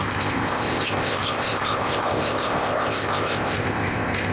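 Whisk and spoon stirring a thick, hot bean paste mixture in a stainless steel saucepan, scraping and clicking against the pot, over a steady low hum.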